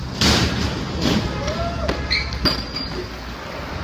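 BMX bike landing hard on a concrete skatepark box, a loud thud about half a second in, followed by a couple of lighter knocks as the tyres bump along the box, over a steady background rumble.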